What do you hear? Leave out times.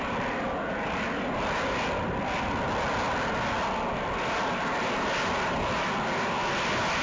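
F-22 Raptor's twin Pratt & Whitney F119 turbofans: loud, steady jet noise as the fighter banks overhead.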